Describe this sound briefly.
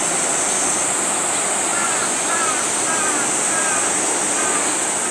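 Steady outdoor wash of water and wind noise beside the strait, with a constant high-pitched hiss on top.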